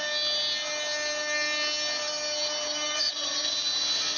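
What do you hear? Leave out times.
CNC router spindle running with a steady high whine while its bit carves a gourd turned on the machine's rotary fourth axis, with the rasp of wood being cut under it.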